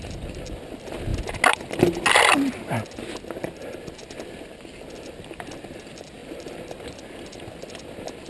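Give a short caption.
Mountain bike rolling over a wet, muddy dirt trail.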